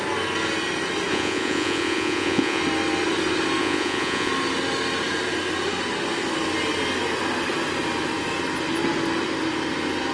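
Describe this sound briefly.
Doosan DX225LCA crawler excavator running steadily as it digs, its diesel engine and hydraulics giving a constant drone.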